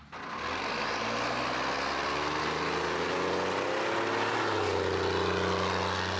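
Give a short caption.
Exhaust note of a straight-piped Cummins 6CTA 8.3 inline-six turbo diesel working under load in a loaded water truck, its pitch climbing and dropping as it pulls through gear changes. A high whistle rises over it briefly.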